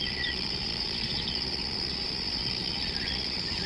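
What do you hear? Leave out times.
Steady high-pitched trilling of insects.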